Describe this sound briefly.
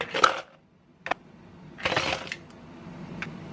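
Ice cubes clinking and clattering into a plastic cup for iced coffee, in many quick knocks.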